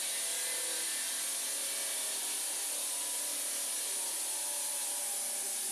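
Water-fed circular stone saw cutting through a marble slab: a loud, steady grinding hiss with a faint wavering whine under it.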